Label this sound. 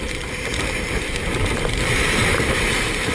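wind and waves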